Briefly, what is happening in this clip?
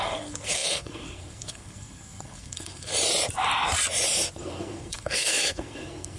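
Close-up chewing of crisp lettuce wrapped around grilled pig-head meat.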